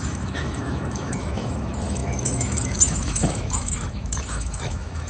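A Siberian husky and a yellow Labrador puppy tugging at a rope toy together, with dog play noises and a few short sharp sounds around the middle.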